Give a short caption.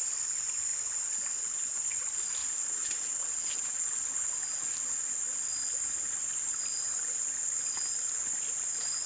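Steady chorus of forest insects.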